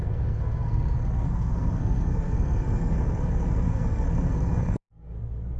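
Semi-truck diesel engine and road noise heard from inside the cab while driving: a steady low drone. It drops out abruptly for a split second about five seconds in, then carries on.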